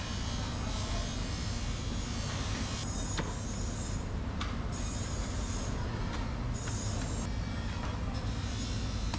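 A steady low rumble of background noise, with a few sharp clicks and scraping as a knife cuts into a whole large tuna behind its head.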